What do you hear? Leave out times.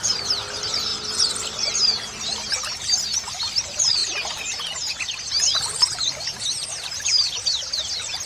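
A dense chorus of many white-eyes (pleci) twittering together, with short, quick, falling chirps overlapping without pause, over a steady trickle of running water.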